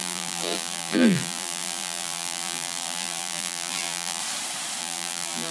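Ground pork, chilies and onion simmering in a sauce in a frying pan, a steady soft sizzle. A short sound falling in pitch breaks in about a second in.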